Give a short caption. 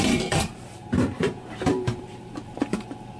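Kitchenware handled at a sink: a plastic colander of boiled potatoes, a stainless steel pot and plastic bowls. It comes as four short bouts of knocking and clattering.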